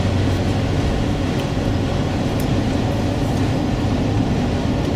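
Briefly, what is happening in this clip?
Cabin noise of a 2003 Acura MDX cruising on a highway: a steady low drone of road and engine noise, with a couple of brief clicks.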